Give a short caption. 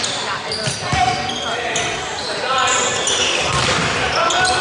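A volleyball being struck several times during a rally, the sharp hits echoing through a large gym, with players' voices calling out between them.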